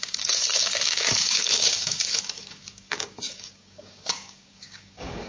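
Thin plastic wrapping crinkling as it is peeled off a round slime container by hand: a dense run of crackling for about the first two and a half seconds, then a few scattered clicks and crackles.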